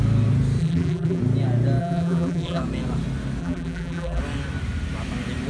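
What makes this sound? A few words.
engine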